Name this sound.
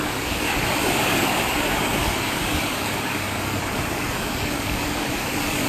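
surf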